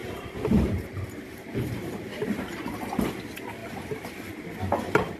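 A heavy knife chopping a barracuda on a wooden log block: several dull thuds at uneven intervals, the heaviest about a second in, with lighter knocks near the end.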